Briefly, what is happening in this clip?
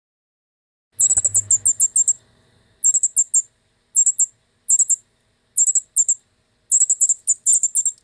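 Young northern cardinal calling.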